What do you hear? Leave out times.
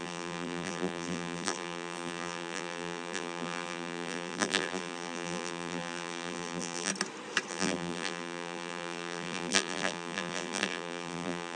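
Irregular small clicks and rustles of hands handling Sony MDR-ZX110A headphones and their ear cushions, over a steady mechanical hum of several fixed tones.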